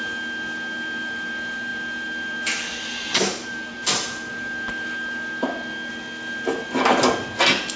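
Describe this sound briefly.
MIG welder laying short tack welds on a steel car door skin.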